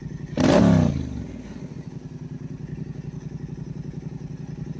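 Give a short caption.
Yamaha Ténéré 700's parallel-twin engine idling through an FMF slip-on exhaust, with the catalytic converter removed and the exhaust open.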